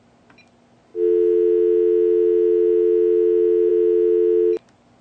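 Dial tone sounding from a VTech cordless phone handset, a loud steady two-note hum lasting about three and a half seconds that cuts off suddenly with a click. It is the tone given by the Linksys VoIP phone adapter, the sign that the phone line through it is working.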